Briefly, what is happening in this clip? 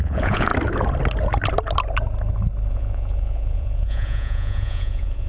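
Scuba regulator breathing heard underwater.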